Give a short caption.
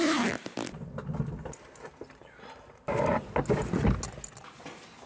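Luggage being handled and loaded: a loud stretch of scraping handling noise early on.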